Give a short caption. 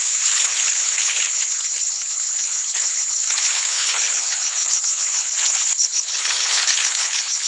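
A chorus of insects: a steady high-pitched chirring that holds throughout.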